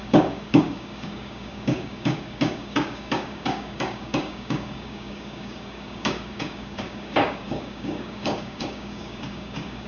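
A paintbrush being tapped in a run of light, sharp taps, about three a second. The taps start about half a second in with two louder ones, break off briefly around the middle, then go on more faintly.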